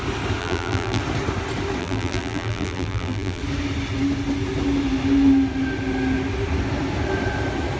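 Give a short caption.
Tangara double-deck electric train passing close along the platform.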